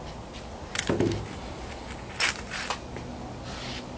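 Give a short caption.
Sparse light metallic clicks and taps as a Thunderbird window channel is handled and seated in a bench vise.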